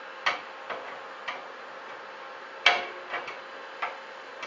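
Irregular sharp metallic clicks and taps as a screwdriver works the screws fixing a 3D printer's heating platform to its metal Z-axis supporter, about eight in all, the loudest about three seconds in, over a faint steady hum.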